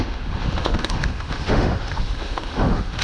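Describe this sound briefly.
Rumble of a Specialized Epic Comp full-suspension mountain bike's tyres rolling fast over a leafy dirt forest trail, with wind buffeting the microphone. Irregular sharp knocks and rattles come from the bike jolting over bumps.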